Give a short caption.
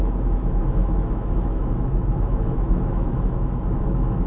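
Steady road and engine noise inside a moving car: a low rumble with a faint hiss above it.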